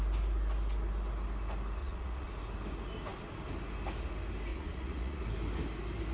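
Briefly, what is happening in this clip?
Sri Lanka Railways Class S12 diesel multiple unit with Class S9 coaches pulling out and rolling past: a steady low engine rumble and wheels clacking over the rail joints.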